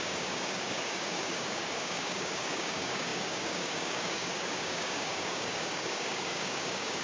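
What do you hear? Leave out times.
A steady, even rush of running river water.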